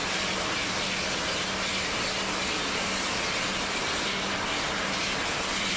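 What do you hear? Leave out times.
Steady engine drone and road noise heard inside a coach bus cruising on a highway.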